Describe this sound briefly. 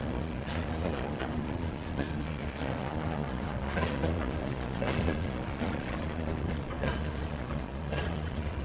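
Open-top gondola wagons of a freight train rolling past: a steady rumble of wheels on rail, with repeated clicks and clanks as the wheelsets cross the rail joints.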